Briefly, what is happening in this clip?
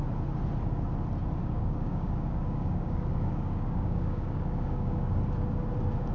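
Diesel engine of a MAN NG 313 articulated city bus idling steadily while the bus stands at a stop, a low even hum with a faint higher tone in the latter part.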